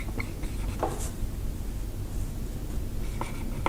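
Dry-erase marker writing on a whiteboard: faint strokes of the felt tip with a few light clicks as it touches and lifts.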